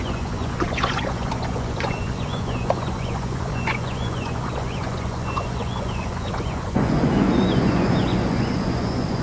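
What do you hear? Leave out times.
Small splashes and water lapping as fish strike at figs floating on a river, with a few short chirping calls, over a low steady hum.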